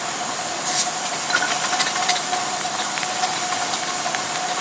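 7¼-inch gauge miniature railway train running along the track: a steady hiss with a faint steady whine and scattered light clicks.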